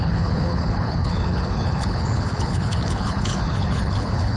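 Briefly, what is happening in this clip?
A goat cropping grass in soft, irregular crisp ticks, over a steady insect chorus and a low rumble.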